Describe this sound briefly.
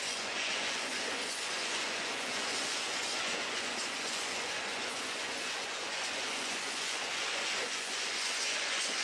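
Freight train of loaded covered hopper wagons rolling past at close range: a steady rumble with wheels clattering over the rail joints.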